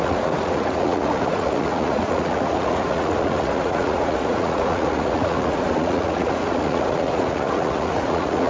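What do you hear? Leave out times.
Stream water flowing steadily over and between rocks.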